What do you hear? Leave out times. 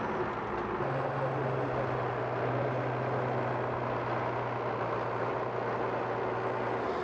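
Tractor engine running, with a steady low hum and the sound changing abruptly a few times.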